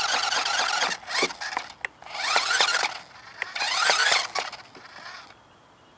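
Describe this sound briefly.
A small motor spinning a duct-taped contraption, with a high-pitched squealing whir.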